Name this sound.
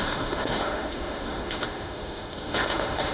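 footsteps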